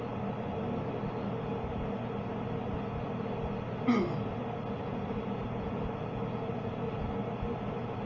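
A steady low hum made of several held tones, with one brief, louder sound about four seconds in.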